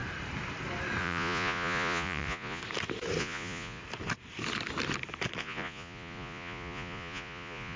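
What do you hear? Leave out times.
Wind gusting over the microphone, with crackling buffets and low rumbles, as a road racing bicycle and a car go by.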